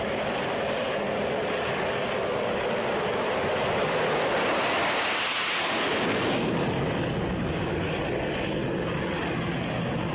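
HAL Tejas naval variant (LCA Navy) jet's GE F404 turbofan at take-off power during a ski-jump take-off run: a steady loud rushing noise that swells as the jet passes about five seconds in, then eases as it climbs away.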